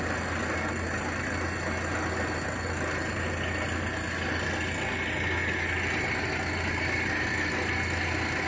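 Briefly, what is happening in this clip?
Borewell drilling rig running steadily at work: continuous engine and compressor noise with the rush of compressed air blowing the dust cloud up out of the bore hole.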